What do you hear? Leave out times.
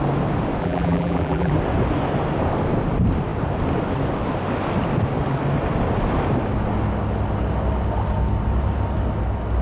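Waves and wind on the microphone.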